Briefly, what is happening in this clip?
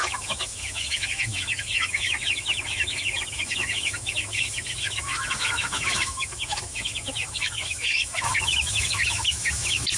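A flock of young H&N Dominant CZ chickens peeping and chirping.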